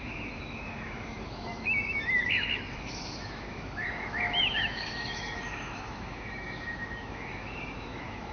August-Bebel-Straße 12, 06108 Halle (Saale), Deutschland - Saturday early Morning, birds awake, city waking up
A long early morning in the city of Halle, the recording starting at 4:29 and lasting for about 40 minutes. There is the general city hum with a Blackbird dominating over other birds, occasional cars, few people and an airplane.